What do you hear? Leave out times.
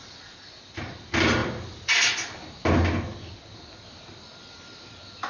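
Irregular knocks and clatters of hard objects, in a few short clusters with pauses between.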